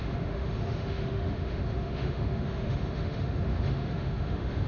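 Steady low rumble and hum of a ship's engines and machinery under way, heard inside the bridge, with a faint steady tone above it.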